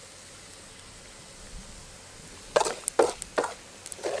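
A spatula knocking four times in quick succession against a wok and a wooden serving plate as a stir-fried frog dish is dished out, starting about three seconds in.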